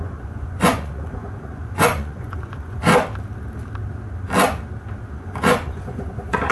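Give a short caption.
Steel kitchen knife chopping through a green palm frond onto an end-grain wooden cutting board, each cut ending in a sharp knock of the blade on the wood.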